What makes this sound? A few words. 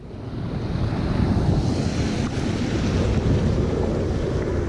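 wind and surf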